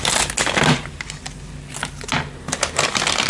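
Crinkly plastic blind-bag packaging being handled and opened: a run of sharp clicks and rustles, loudest about half a second in, with a short quiet stretch before more crinkling near the end.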